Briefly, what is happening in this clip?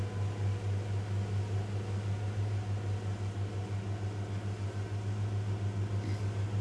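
Twin outboard motors of a World Cat catamaran towboat running steadily under load while towing a large yacht, a constant low drone.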